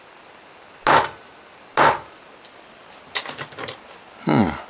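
Two sharp taps of a small hammer, about a second apart, on a steel pin held in pliers on a wooden block. The taps drive a small vibration motor's shaft through its eccentric weight to knock the weight off.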